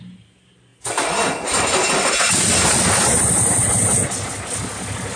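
2009 Cummins ISX inline-six diesel engine starting abruptly about half a second in and running loudly with a high hiss over it, then settling a little quieter into a steady idle about four seconds in.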